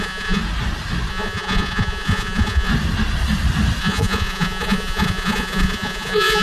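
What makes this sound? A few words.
steam locomotive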